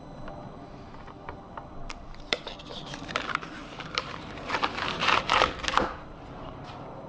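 Paper handling: a screen-printed paper poster is rustled and lifted off its print board, with scattered light clicks and a burst of paper rustling about four and a half to five and a half seconds in.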